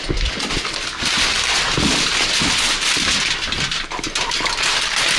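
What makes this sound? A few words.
aluminium foil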